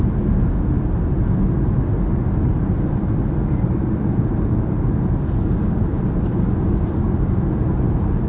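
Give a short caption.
Steady low rumble of tyres and engine heard inside a car's cabin while it drives at highway speed.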